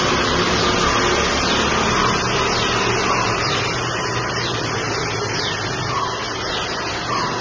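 Steady outdoor background hum and hiss, with many faint, short, high chirps of birds that fall quickly in pitch, scattered through.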